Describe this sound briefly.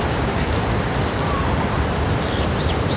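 Steady rushing of water, with a few faint bird chirps.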